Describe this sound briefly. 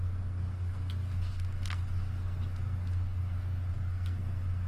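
Steady low hum, with small clusters of sharp clicks from the buttons and dials of a Fujifilm X-T30 and a Sony RX1R II being handled.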